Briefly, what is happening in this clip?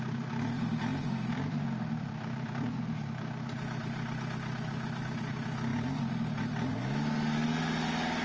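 Off-road 4x4 engine running steadily.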